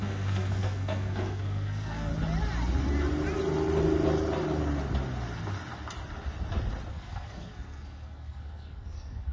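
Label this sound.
diesel truck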